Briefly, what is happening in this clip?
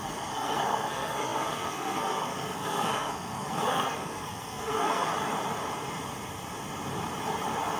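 Swiss military two-burner petrol field stove, both pressure burners running with a steady roaring hiss.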